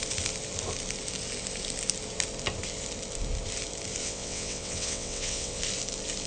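Mashed potato and onion frying in oil in a non-stick pan, sizzling steadily, with a spatula scraping and stirring through the mixture in scattered clicks. The sound cuts off suddenly just before the end.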